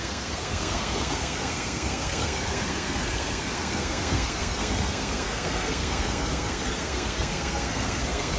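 Waterfall plunging into a pool: a steady, even rush of falling water with no break.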